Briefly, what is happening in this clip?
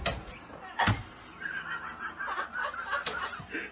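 People laughing, snickering and chuckling.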